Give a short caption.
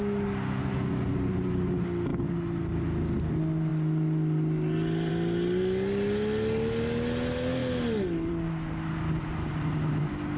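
BMW 760Li's V12 engine running through a straight-piped exhaust with no catalytic converters, pulling hard under acceleration.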